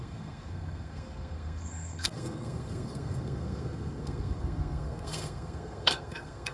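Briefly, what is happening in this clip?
Steel wrench clinking against the pickup's steel front suspension parts: a few sharp metallic clicks.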